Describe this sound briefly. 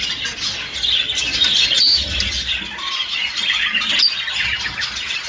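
Budgerigars warbling and chattering while mating: a continuous stream of quick, high chirps and squeaks with no pauses.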